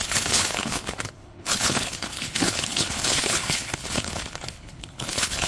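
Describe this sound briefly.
Small plastic bags of diamond painting drills crinkling as they are handled and turned over one after another, in irregular spells with short pauses between.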